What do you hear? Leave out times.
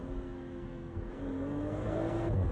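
The 2023 BMW Z4 M40i's turbocharged inline-six accelerating, heard from the open cockpit with the top down.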